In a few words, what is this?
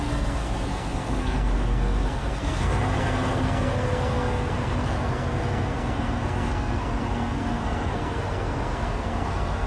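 vehicle engine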